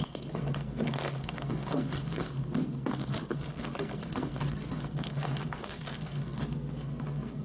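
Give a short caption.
Cardboard card box and its plastic wrapping being slit open with a small blade and torn away: crinkling, tearing and scraping, with a few sharp clicks and knocks as the box is handled and the tin inside is drawn out.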